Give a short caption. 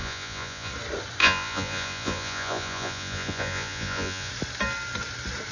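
Diced onion and garlic frying in oil in a nonstick pan, sizzling steadily as a spoon stirs and scrapes through them.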